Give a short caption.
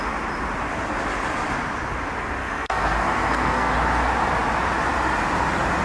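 Steady city road-traffic noise, cars going by on a nearby street.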